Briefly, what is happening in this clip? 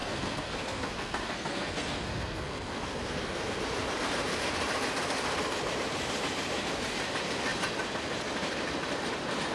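Freight cars of a CSX mixed freight train rolling past: a steady, loud noise of steel wheels on the rails, with repeated clicking as the wheels cross the rail joints.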